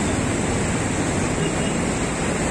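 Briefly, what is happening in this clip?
Steady rush of a muddy river in full flood, churning water with no pauses.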